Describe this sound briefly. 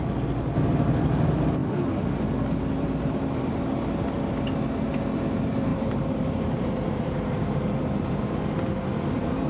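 Interior sound of a 2009 Alexander Dennis Enviro 400 (Trident 2) double-decker bus under way.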